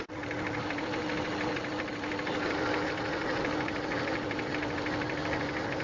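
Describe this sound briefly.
Metal lathe running with a knurling wheel pressed into a spinning brass part: a steady motor hum under a fast, even ticking of the knurl rolling on the metal.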